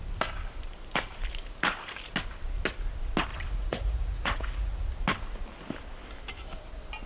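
A tool chopping with about ten sharp, evenly paced strikes, each leaving a faint ring, stopping about five seconds in.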